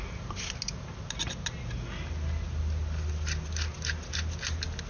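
Scattered small clicks and taps of a precision screwdriver and the plastic and metal parts of a corded Detailer hair trimmer being handled and screwed together during reassembly, with a faint low rumble of handling through the middle.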